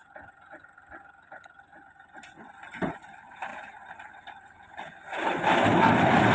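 Massey Ferguson tractor running with a steady high whine while its trailer's tipping bed rises. About five seconds in, a large boulder and a load of soil slide off the raised bed and crash down onto the rock pile: a loud rumbling crash lasting about two seconds that cuts off sharply.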